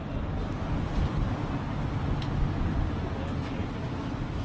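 Steady rumble of road traffic passing a street-side stall, with a few light clicks.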